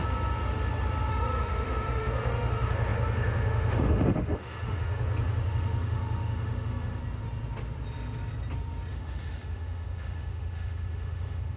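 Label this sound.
diesel locomotive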